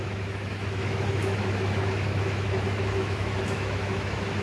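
Steady low hum with a fainter higher tone over it, like machinery or an appliance running, and two faint ticks.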